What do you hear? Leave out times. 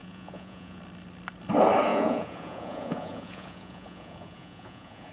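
A killer whale's blow.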